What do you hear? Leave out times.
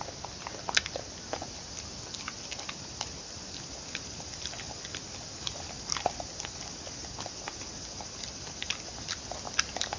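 A dog chewing and mouthing soft food (tofu cubes, potato and egg yolk) off a wooden board, with irregular small clicks and smacks of teeth and tongue throughout.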